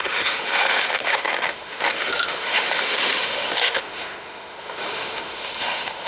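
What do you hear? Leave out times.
Hands fitting a LiPo battery into the foam nose of a radio-controlled Twin Otter.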